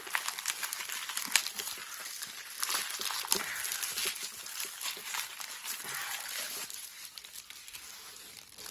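Plastic poly mailer crinkling and rustling as hands tear it open and pull a black plastic inner bag out of it: a dense run of crackles that grows quieter near the end.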